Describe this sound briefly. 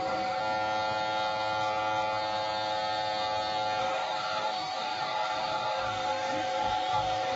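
Electric hair clippers buzzing steadily as they cut short hair on the back of the head and neck, with small shifts in pitch now and then.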